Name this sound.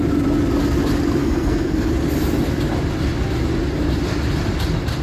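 diesel locomotive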